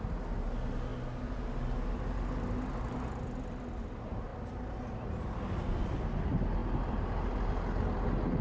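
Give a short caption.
Road traffic on a city street.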